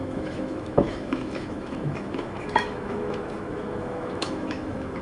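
Cutlery and crockery clinking at a meal table: a few separate light clinks, the first about a second in, over a quiet room background.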